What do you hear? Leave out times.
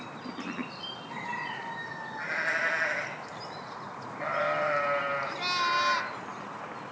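Sheep in a grazing flock bleating, ten or so separate calls spread through, some with a quavering pitch.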